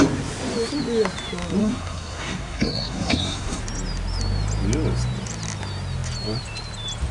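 Birdsong: a steady run of short, high, wavy whistled notes, several a second, from birds in the bush. A sharp click comes about half a second in, and low murmuring voices and a low rumble sit underneath.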